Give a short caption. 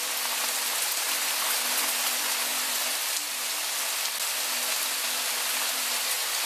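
Steady heavy rainfall, an even unbroken hiss of rain, with a faint low hum coming and going beneath it.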